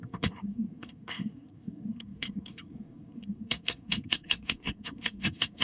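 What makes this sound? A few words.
knife chopping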